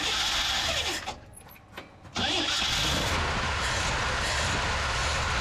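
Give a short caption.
1968 Jeep Gladiator engine being cranked in short bursts on the starter.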